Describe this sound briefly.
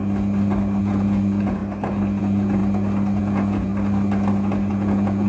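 Midea front-loading washing machine's drum motor starting with a click and turning the drum, a steady hum with the rustle of the wet load tumbling inside.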